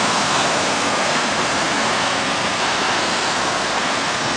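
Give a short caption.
Ocean surf breaking on the beach, a steady wash of noise.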